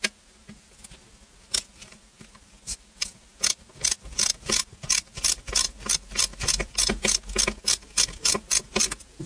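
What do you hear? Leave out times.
Socket ratchet wrench clicking as it works a bolt on a small motorcycle engine's casing. A few single clicks come first.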